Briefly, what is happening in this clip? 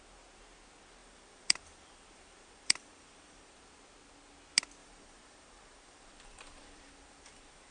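Computer mouse clicking.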